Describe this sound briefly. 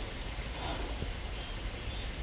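Steady high-pitched chorus of singing insects.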